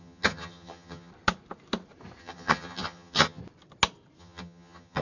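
Sharp plastic clicks and snaps, about eight of them spaced irregularly half a second to a second apart, as the locking tabs of a top-load washer's plastic tub cover are pressed down and popped loose one by one.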